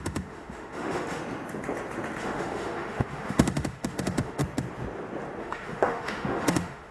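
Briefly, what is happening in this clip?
Paintball markers firing rapid strings of shots, in several bursts.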